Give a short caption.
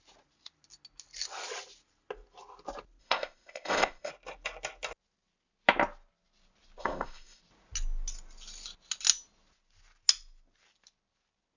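Small steel rifle parts clinking and knocking as they are handled and set down.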